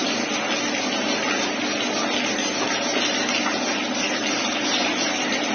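A graphite pencil scratching softly on paper in short shading strokes, over a steady background hiss with a faint hum.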